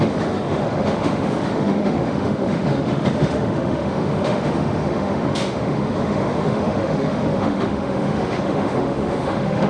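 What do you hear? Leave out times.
Electric commuter train running, heard from inside the car: a steady rumble of wheels on rail with a constant hum.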